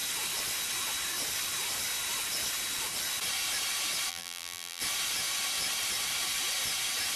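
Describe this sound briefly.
Workshop dust extractor running with a loud, steady hiss through its hose at a bench drill press while holes are drilled in small wooden blocks.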